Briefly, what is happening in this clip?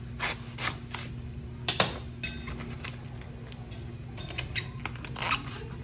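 Banana blossom bracts being peeled off by hand: scattered crisp snaps and rustles of the tough leaves.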